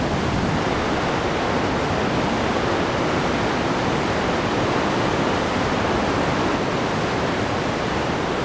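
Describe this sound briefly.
Whitewater rapids of a large river rushing steadily.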